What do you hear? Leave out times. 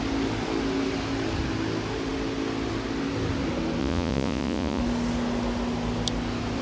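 Barn ventilation running with a steady hum.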